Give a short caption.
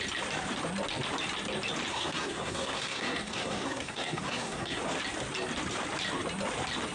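Sticks beating on stone blocks: a fast, dense clatter of hard knocks from several players striking together.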